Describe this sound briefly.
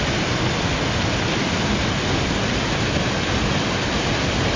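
White water of a mountain stream and waterfall rushing over boulders: a steady, even rush of water noise.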